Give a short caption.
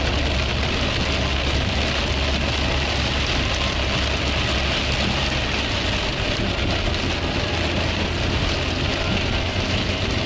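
Heavy rain hitting a car's windscreen and body, heard from inside the cabin while driving on a wet motorway, over a steady low drone of engine and tyres on the wet road.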